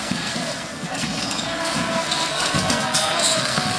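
A basketball being dribbled on a hardwood gym floor, a series of irregular bounces, over the steady murmur of the crowd in a large hall.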